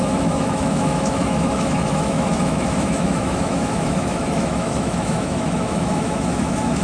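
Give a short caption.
Wirtgen W 100 H cold milling machine running steadily under load: its diesel engine drones while the rotating cutter drum grinds off the asphalt road surface.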